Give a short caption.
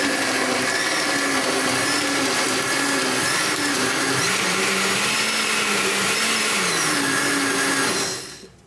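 Countertop blender running, crushing ice with chunks of fruit and juice into a smooth smoothie.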